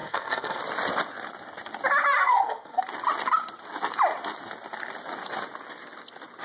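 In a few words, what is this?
play tent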